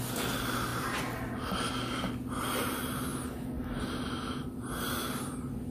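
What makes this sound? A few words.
breathing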